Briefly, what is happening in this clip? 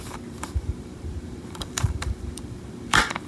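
Plastic Blu-ray case being handled, with light clicks and rustles.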